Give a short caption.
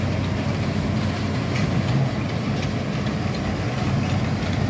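Hitachi Zaxis 210F amphibious excavator travelling on its pontoon tracks: the diesel engine runs steadily under a continuous clanking of the steel track links.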